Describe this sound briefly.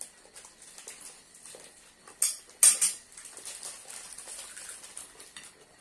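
Eating at a table: light taps and scrapes of a spoon and fingers on plates.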